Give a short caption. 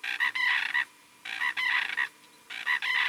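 A flock of golden plovers calling in flight.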